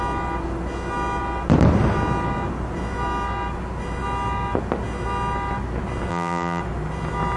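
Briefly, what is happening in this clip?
Distant fireworks shells bursting with loud bangs that echo and rumble away.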